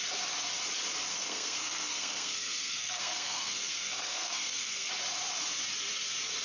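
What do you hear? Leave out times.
A steady hiss throughout, with a few clicks and knocks of items being handled at a kitchen counter.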